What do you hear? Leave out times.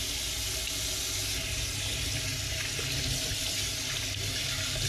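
Scattered clicks and knocks of handling in a kitchen.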